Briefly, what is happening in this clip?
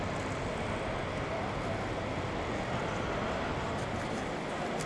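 Steady rumbling background noise with a hiss.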